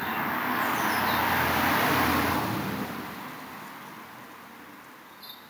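A road vehicle passing by: a broad rumble that swells to its loudest about two seconds in, then fades away. Faint bird chirps sound near the start and near the end.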